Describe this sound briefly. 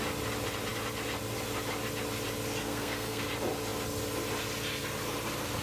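Pressure washer jet spraying water onto a car's body panels and wheels.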